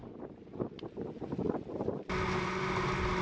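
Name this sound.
blender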